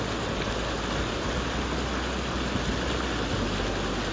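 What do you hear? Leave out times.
Rushing water of a fast, strong stream tumbling over rocks in whitewater rapids close by: a steady, loud rush.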